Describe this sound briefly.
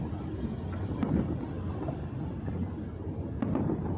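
Fireworks show bursting.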